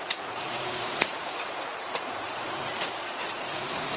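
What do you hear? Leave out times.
Outdoor ambience with a steady high insect drone, broken by a dozen or so sharp clicks at irregular intervals.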